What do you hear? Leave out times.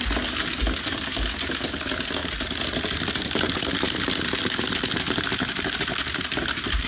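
Battery-powered Chubby Puppies toy dogs waddling across a tile floor: small motors whirring steadily with a fast, dense clicking from the moving plastic legs and gears.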